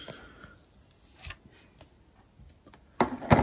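Handling noise as a thin metal ticket is pried out of its packaging insert by hand: a faint scraping rustle at first, then two sharp clicks close together near the end.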